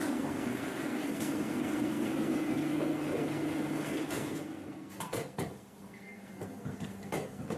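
Bagel-forming machine running with a steady hum, which stops about five seconds in; a few sharp metal knocks and clatters follow.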